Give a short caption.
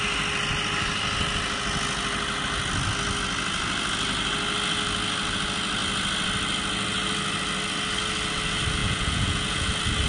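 Fiat 640 tractor's four-cylinder diesel engine running steadily as it pulls a laser land-leveling scraper across dry soil.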